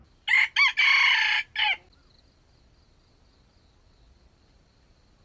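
A junglefowl rooster crows once: a short, clipped crow of about a second and a half, made of two quick notes, a long held note and a final note that falls away. A faint, steady high tone carries on afterwards.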